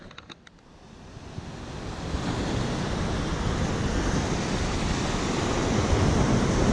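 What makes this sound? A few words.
ocean waves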